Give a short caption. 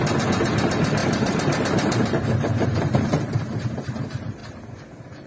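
Zanussi front-loading washing machine running with its door open, the drum turning and flinging water out with a loud, fast rattle.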